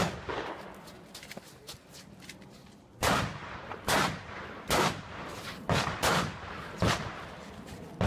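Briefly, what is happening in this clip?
A string of about fifteen shotgun shots fired at uneven spacing.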